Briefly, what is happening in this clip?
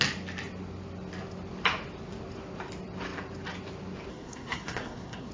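Scattered clicks and light knocks of hard plastic as the cover of an Orpat OEI-177 dry iron is handled, pressed and snapped into place.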